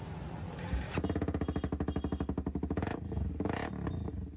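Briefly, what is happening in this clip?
Honda CBR250R's single-cylinder engine running through an aftermarket M4 muffler.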